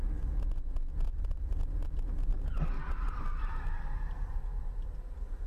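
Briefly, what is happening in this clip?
Dashcam recording of a car driving, a heavy low rumble of engine and road.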